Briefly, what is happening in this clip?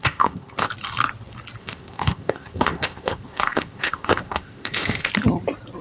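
Close-miked chewing of crispy fried chicken feet: many sharp, irregular crunches and crackles of the fried skin and small bones between the teeth, with wet mouth sounds.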